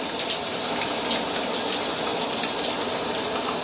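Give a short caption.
Steady hiss of falling water, peppered with many small drop ticks.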